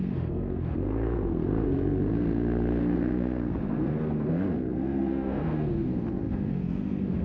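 Yamaha 250F motocross bike's four-stroke single-cylinder engine being ridden hard, its pitch rising and falling again and again as the throttle is opened and shut, with a quick drop and climb about halfway through.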